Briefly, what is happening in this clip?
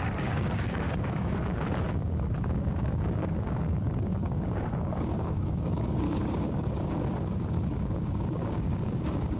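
Motorbike running steadily along the road, with wind buffeting the microphone.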